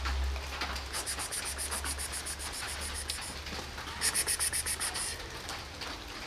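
Steady rain falling on wet pavement, with a fast, even patter of dripping that grows loudest about four and a half seconds in.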